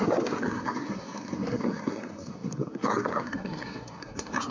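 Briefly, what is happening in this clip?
Mountain bike ridden along a rough dirt trail: tyres rolling over dirt and through muddy patches while the bike rattles and clatters over bumps, in an uneven rush of noise with frequent sharp crackles.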